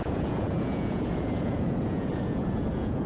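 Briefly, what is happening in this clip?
Jet-powered land speed record car's turbine running with a heavy rumble and a high whine that falls steadily in pitch. The car is slowing under drag parachutes after its run.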